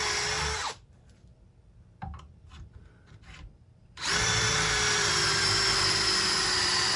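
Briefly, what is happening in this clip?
Cordless drill boring dowel holes through a dowel jig into wood: two runs of steady motor whine.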